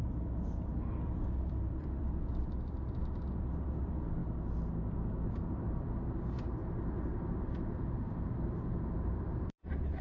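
A motor running steadily with a low, even hum. The sound drops out for an instant about nine and a half seconds in.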